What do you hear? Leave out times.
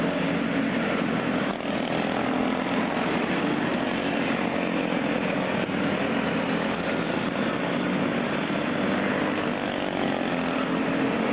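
Small single-cylinder engines of quarter midget race cars running at racing revs as the cars lap the track, a steady drone with no break.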